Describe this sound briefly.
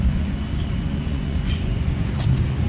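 Outdoor background: a steady low mechanical hum, like a distant engine or machinery, with a few faint bird chirps.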